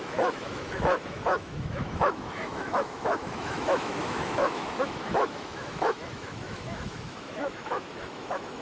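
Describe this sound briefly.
A dog barking over the steady wash of surf.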